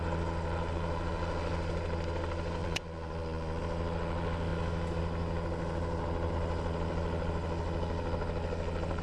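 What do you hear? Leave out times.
Small helicopter hovering, its rotor and engine making a loud, steady drone with a deep, even throb.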